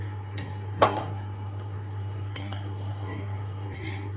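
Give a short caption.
Metal spatula scraping and knocking against a metal kadai while lifting fried dried red chillies out of the oil.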